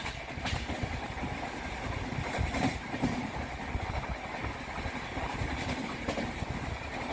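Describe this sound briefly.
Train running at about 125 km/h, heard from on board.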